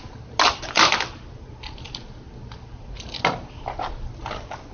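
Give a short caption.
Pressure washer motor running steadily.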